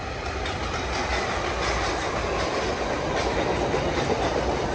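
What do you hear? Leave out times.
A train passing on nearby tracks.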